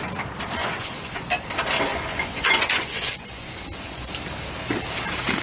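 Steel triple tire chains for dual truck wheels being pulled down and dragged, their links clinking and jangling against each other in irregular rattles throughout.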